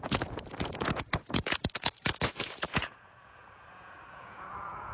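A rapid, uneven run of knocks and scrapes on the recording device itself, as it is jostled against hard surfaces; it stops abruptly about three seconds in, leaving only a faint steady hiss.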